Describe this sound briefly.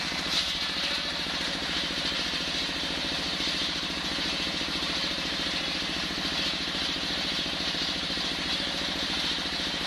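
Table circular saw ripping lengthwise through a coconut palm trunk, powered by a stationary single-cylinder diesel engine with a big flywheel. The engine's steady running beat goes on under the noise of the blade cutting the hard wood.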